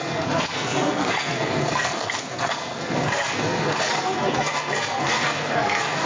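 Metal pots, pans and kitchen utensils clanking and banging together again and again, played by a marching group as percussion.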